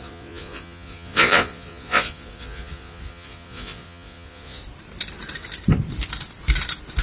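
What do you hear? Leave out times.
Small die-cast metal parts of a Dinky Toys fire-escape ladder clicking and clinking as they are handled and pushed back.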